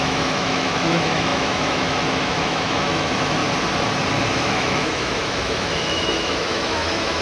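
Horizontal milling machine running steadily as its disc cutter cuts the teeth of a metal bevel gear under flood coolant: a continuous, even mix of machine running noise and cutting.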